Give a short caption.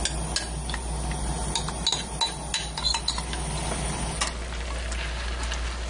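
Wooden spatula stirring and tapping in a nonstick pan, making sharp clicks and scrapes.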